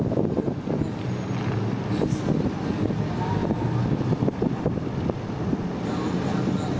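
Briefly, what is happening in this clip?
Steady outdoor din of crowd voices and street traffic, with wind noise on the microphone.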